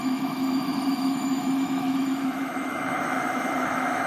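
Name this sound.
furnace burner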